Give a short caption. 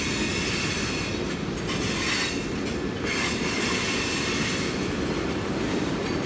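Freight cars of a long mixed freight train rolling past: a steady rumble of steel wheels on the rails, with scattered clicks and clanks over the rail joints.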